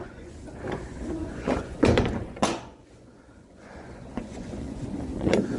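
Clunks and knocks of handling at a box truck's cargo body: two sharp knocks about two seconds in, a few lighter clicks near the end, over a steady street rumble.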